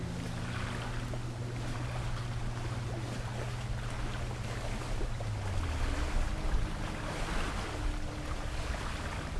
Three Pines Rd., Bear Lake, MI, USA - Open Water Dynamics (WLD2015)
Waves from wind, motor boats and jetskis hit the north shore of Bear Lake. As heard from the top of steps leading down to water's edge. Stereo mic (Audio-Technica, AT-822), recorded via Sony MD (MZ-NF810).